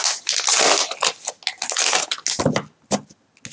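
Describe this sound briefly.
Trading-card pack wrappers being torn open and crumpled, in repeated bursts of crinkling and tearing with short pauses between.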